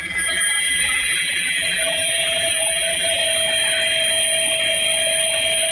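Helicopter cabin noise in flight: the engine and transmission whine as several steady high tones over the rush of the rotor and airflow, growing louder about half a second in.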